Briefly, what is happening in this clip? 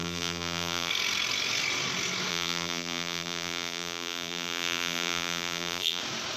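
Steady street traffic noise.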